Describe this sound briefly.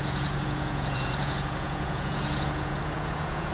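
Heavy diesel engines of earthmoving machinery running steadily.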